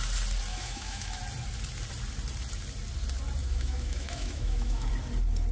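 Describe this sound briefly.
Oil sizzling steadily under a nest of Maggi noodles frying on a non-stick tawa, with a few sharp clicks of a steel spoon and bowl as an egg is added.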